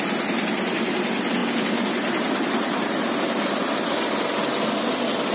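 Paddy thresher-cleaner running steadily while paddy is fed by hand into its chute: a loud, even machine noise.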